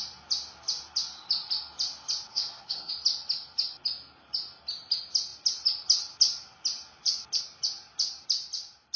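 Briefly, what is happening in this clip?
Female ciblek gunung (prinia) calling.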